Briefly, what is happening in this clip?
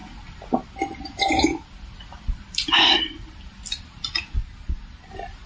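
Close-miked drinking: kiwi juice sipped and swallowed from a glass, with small wet mouth and lip clicks.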